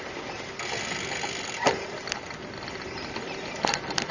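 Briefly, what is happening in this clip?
Bicycle ridden over a rutted dirt track: tyre noise with frequent irregular rattles and knocks from the bike and its camera mount as it jolts over the bumps.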